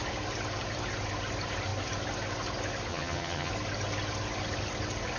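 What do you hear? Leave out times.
Aquarium water trickling steadily, most likely a filter's return flow, over a steady low hum.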